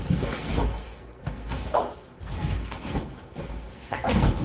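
Irregular rustling and soft knocks of a cardboard shipping box and its packed contents being handled and pulled out. There is a sharper rustle about two seconds in, and the handling grows louder near the end.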